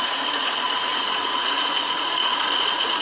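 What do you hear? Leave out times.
Vintage 1930s model steam turbine running steadily on steam at about 55 psi: a continuous hiss with steady high-pitched whining tones over it.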